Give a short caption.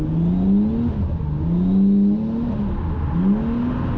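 Toyota JZX100 Mark II's engine revving hard while drifting, heard from inside the cabin: the pitch climbs and drops back over and over as the throttle is worked through the corners.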